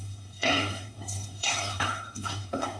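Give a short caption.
A wooden spoon scraping and knocking against a stainless steel saucepan: a run of sharp, ringing clanks.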